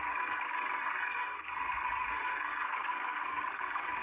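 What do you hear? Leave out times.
Steady engine-like running sound with no deep bass.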